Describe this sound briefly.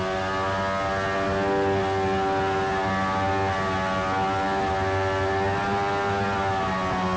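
Sport motorcycle engine held at high revs during a stationary rear-tyre burnout, running steadily with small dips in pitch.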